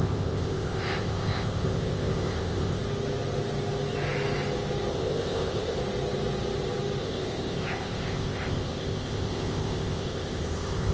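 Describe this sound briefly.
Steady low background rumble with a faint hum, and a few faint brief sounds scattered through it.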